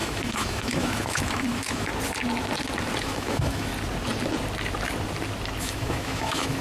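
Two five-week-old Chihuahua puppies play-fighting: faint, irregular small clicks of mouthing and nipping, with scuffling on a quilted blanket.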